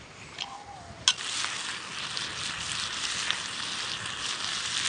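Food sizzling in a frying pan set over an open wood campfire, with the fire's crackling pops through it. The sizzle starts abruptly after a sharp click about a second in and is steady from there on.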